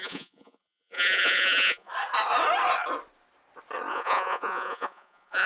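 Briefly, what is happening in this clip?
Llama calls.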